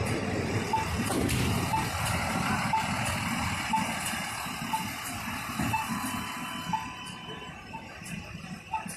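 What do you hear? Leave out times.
City street traffic noise.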